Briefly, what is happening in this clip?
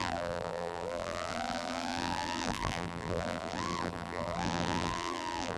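Freestyle FPV quadcopter's brushless motors whining, their pitch rising and falling constantly as the throttle changes through flips and turns.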